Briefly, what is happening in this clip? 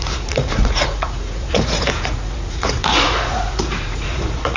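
Thick fluffy green slime being stirred in a clear plastic tub with a plastic fork: irregular sticky squishing and tearing sounds, with the fork clicking and scraping against the tub and a few louder knocks. The slime is thickening and starting to pull away from the sides of the tub.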